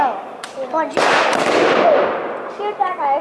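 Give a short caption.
Blank-fire gunshots from WW2-era rifles and a machine gun in a mock battle.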